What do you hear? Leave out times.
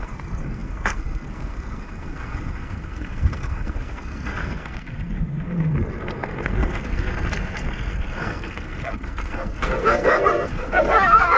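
Dogs whining and yelping.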